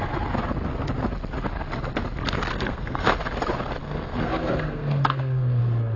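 Car driving with steady road noise, then a sharp knock about three seconds in and another near five and a half as it ploughs into deep roadside snow. Its engine note then falls steadily in pitch, slowing down.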